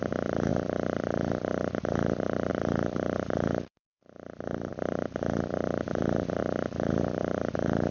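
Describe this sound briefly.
Domestic cat purring steadily in a fast, even pulse.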